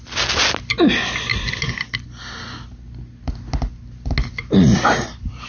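Strained grunts and sighing breaths of effort, two of them falling in pitch about half a second in and about four and a half seconds in, while a tight-fitting barrel nut is pushed by hand into a hole in a wooden strip. A few faint clicks come from the metal and wood being handled.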